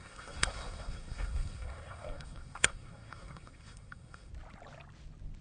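Baitcasting reel being handled and cranked: two sharp clicks, one just under half a second in and one about two and a half seconds in, among faint ticking, over a low rumble.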